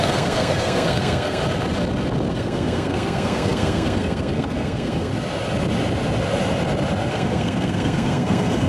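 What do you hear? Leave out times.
CFM LEAP-1A turbofans of an Airbus A321neo running at taxi power as the airliner rolls past: a steady jet roar with a faint whine on top.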